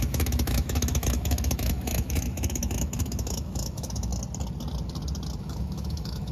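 Drag-racing car engine idling with a rapid, choppy firing beat, easing off in loudness after about halfway as the vehicle pulls away.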